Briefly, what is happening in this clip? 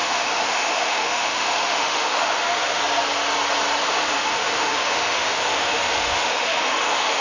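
Hand-held hair dryer running steadily, a constant rush of air with a faint steady whine, blowing a small dog's wet coat dry.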